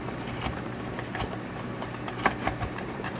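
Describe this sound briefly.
Irregular light clicks and taps from leopard tortoise hatchlings clambering over driftwood and wood chips, their shells and claws knocking on the wood.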